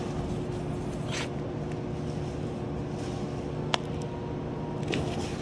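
Steady low hum of a store's refrigerated display case and aisle, with plastic-wrapped chicken trays rustling and scraping as they are handled. One sharp click comes about three and a half seconds in.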